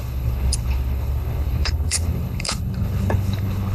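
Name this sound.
car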